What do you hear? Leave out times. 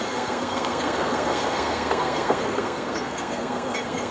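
Busy city street traffic.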